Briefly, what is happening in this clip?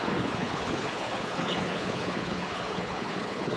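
A passenger train's coaches rumbling steadily on the track as it rolls away, with wind buffeting the microphone.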